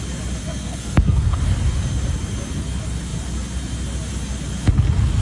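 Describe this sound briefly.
Jet aircraft on the apron running: a steady high whine over a loud rumble.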